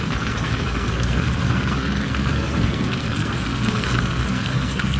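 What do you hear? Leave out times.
Steady hiss of running water.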